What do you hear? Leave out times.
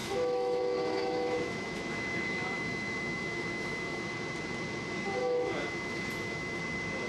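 Commuter rail train running at speed, heard from inside a passenger coach, with a steady high-pitched tone over the rumble of the wheels. The locomotive horn sounds two long blasts, one short and a final long one: the standard signal for approaching a grade crossing.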